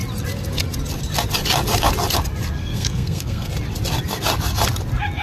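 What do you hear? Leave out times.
Knife blade scraping the scales off a whole fish in quick repeated strokes.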